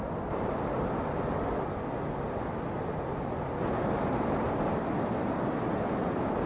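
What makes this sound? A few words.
waterfall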